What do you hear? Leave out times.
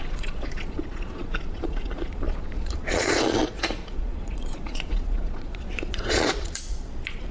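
Close-miked soy-sauce shrimp being peeled and eaten: shells crackling and tearing between the fingers, with wet chewing and a few louder wet slurps.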